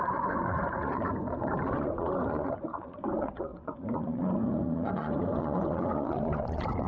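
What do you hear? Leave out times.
Muffled underwater sound picked up by a submerged camera at a boat launch.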